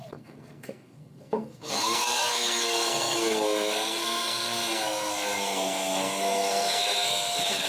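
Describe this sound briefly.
Corded Dongcheng jigsaw running and cutting through a thick pine board, a steady motor whine whose pitch shifts as the blade loads in the curve.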